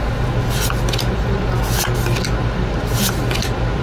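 Magic: The Gathering cards being flipped through one at a time in the hand, each card slid off the stack with a short, crisp click, about seven times at uneven intervals, over a steady low hum.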